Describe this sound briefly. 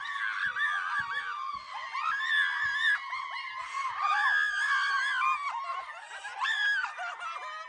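A group of women screaming and squealing in high-pitched, excited voices, mixed with laughter.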